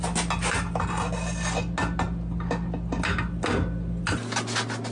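Irregular light metallic clicks and knocks of a motorized bicycle's triple-tree fork and headset bearing parts being fitted into the frame's head tube.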